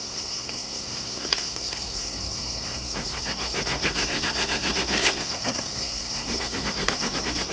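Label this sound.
hand saw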